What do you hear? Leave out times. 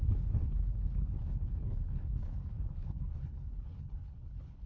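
Car cabin road noise.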